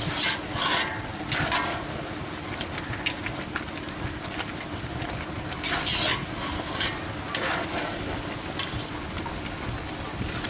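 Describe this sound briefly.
Metal spatula and slotted ladle stirring boondi in hot sugar syrup in a large kadai, scraping against the pan in irregular strokes over a steady sizzle.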